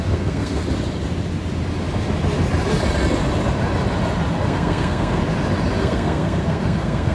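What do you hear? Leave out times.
Union Pacific freight train rolling past: the rear locomotive's diesel fades away and a long string of covered hoppers and gondolas goes by with a steady rumble and clatter of steel wheels on rail.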